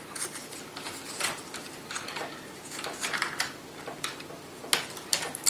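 Light, scattered clicks and rustles of a circuit board and its wiring connector being handled: an LCD TV's backlight inverter board turned over in the fingers while its cable is traced.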